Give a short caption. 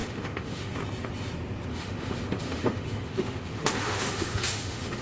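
Paper rustling and crackling as a fold-out instruction manual is handled and opened out.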